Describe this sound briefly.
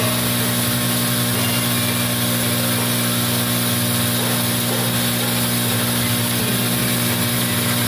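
Vibratory bowl feeder running, giving a steady hum as Teflon washers are shaken along its stainless steel spiral track.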